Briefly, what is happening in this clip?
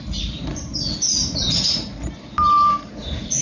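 A flock of red-faced parrot finches, sea green and normal-coloured, twittering with many thin, high chirps. Short whistled notes that slide downward come again and again through it.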